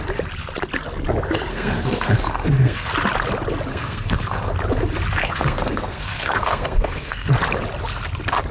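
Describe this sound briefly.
Shallow stream water splashing and sloshing in irregular bursts.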